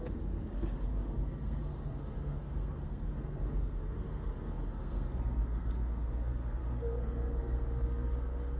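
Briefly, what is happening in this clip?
Car interior noise while driving: a steady low rumble of engine and tyres on the road.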